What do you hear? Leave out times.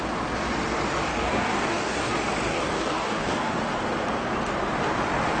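Street traffic heard from inside a moving car: a steady rush of engine, tyre and road noise with other vehicles passing close by.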